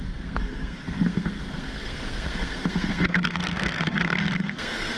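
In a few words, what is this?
water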